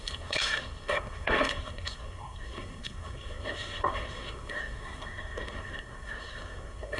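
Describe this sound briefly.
A person eating spicy fried instant noodles close to the microphone: chewing and slurping, with a few sharp clicks.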